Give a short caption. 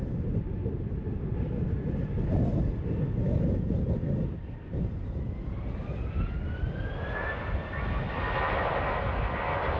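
Boeing 737-800's CFM56 turbofan engines spooling up to takeoff thrust for the takeoff roll.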